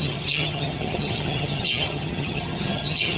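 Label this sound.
chirp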